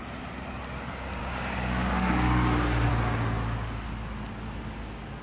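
A motor vehicle passing by on a road, its engine and tyre noise rising and then fading, loudest about two and a half seconds in, over a steady outdoor background.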